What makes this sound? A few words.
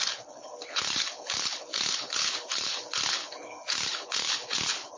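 impact wrench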